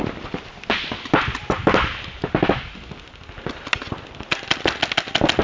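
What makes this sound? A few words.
paintball marker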